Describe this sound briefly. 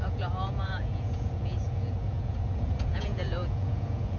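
Steady low engine and road rumble inside a moving semi-truck's cab, with a woman talking over it.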